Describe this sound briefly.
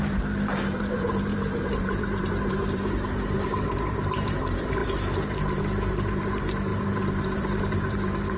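Beef rendang with potatoes simmering in a covered wok: a steady bubbling of the sauce under the glass lid.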